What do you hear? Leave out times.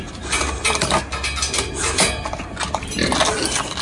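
A caged dog makes short, irregular animal noises and scrapes its paw on concrete as it reaches out through the metal bars.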